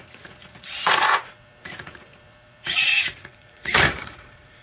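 Servo-driven robotic arm whirring in short bursts as its joints move, about a second in and again near three seconds. Just before the end comes a sharp knock, the loudest sound, as the gripper comes down onto the work surface.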